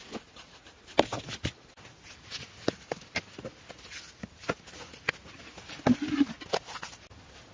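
Stones knocking and clacking against each other as rocks are handled and set in place, in irregular sharp knocks.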